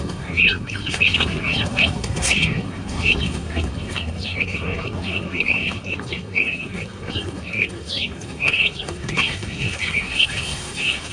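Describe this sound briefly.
Young turkey poults peeping, many short high chirps over and over, while they dust-bathe and feed.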